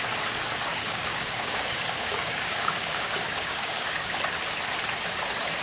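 Steady rush and trickle of water running over the rocks of a pump-fed backyard pond waterfall.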